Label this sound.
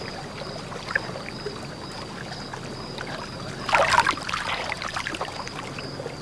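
pool water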